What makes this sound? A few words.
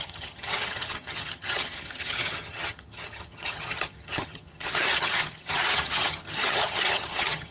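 plastic bag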